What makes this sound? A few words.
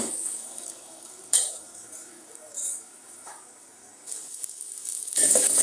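stirring pot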